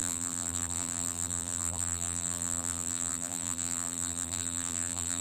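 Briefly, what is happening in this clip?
River water trickling steadily over a stony bed, under a constant high insect drone. Short high bird chirps come now and then.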